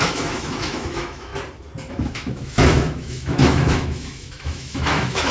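A galvanized sheet-metal panel being handled and shifted on a concrete floor, scraping and rattling, with two louder knocks about halfway through.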